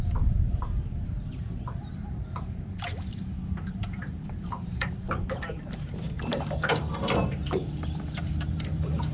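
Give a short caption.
Water lapping and dripping against an aluminium boat hull.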